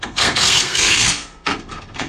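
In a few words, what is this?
impact wrench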